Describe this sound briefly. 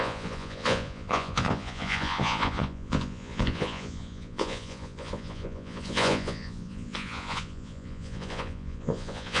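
Toy monster truck packaging being torn open by hand: cardboard and a plastic blister crinkling and tearing, with scattered clicks and knocks.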